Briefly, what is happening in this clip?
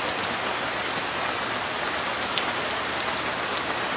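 Steady rain falling: an even hiss of rainfall with scattered sharp drop ticks, unchanging throughout.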